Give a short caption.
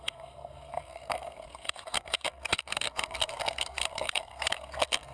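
Mountain bike being ridden, heard from a camera mounted on the bike: steady tyre and wind noise with frequent sharp clicks and rattles from the bike and mount.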